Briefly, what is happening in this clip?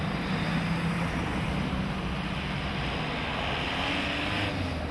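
Engines running, with distant voices calling.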